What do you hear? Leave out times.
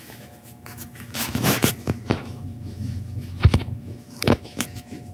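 Rustling and scraping handling noise with a few sharp knocks.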